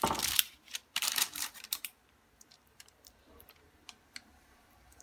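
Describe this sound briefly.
Baking paper rustling and crinkling under hands shaping and lifting a twisted puff-pastry braid onto a lined baking tray.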